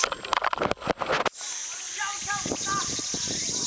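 Bumps and rustling against the microphone, which stop about one and a half seconds in. After that a steady high drone of insects in the forest below comes through, with a few short chirps in the middle.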